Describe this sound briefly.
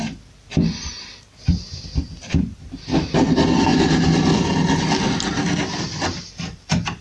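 Pencil scribers dragged along masking tape on a wooden cupboard top, marking a scribe line.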